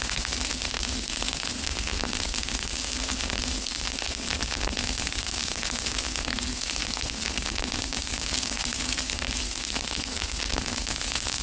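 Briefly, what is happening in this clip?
Steady crackling static: dense, irregular clicks over a hiss, with a low hum underneath.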